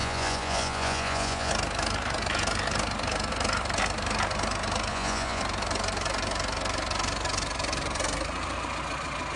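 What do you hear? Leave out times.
DT-75 crawler tractor on the move, its freshly rebuilt diesel engine running steadily.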